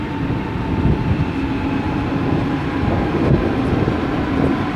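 Munich S-Bahn electric commuter train rolling past: a steady rumble with a low electric hum, and two sharp knocks, about half a second in and near the middle, the second one the loudest.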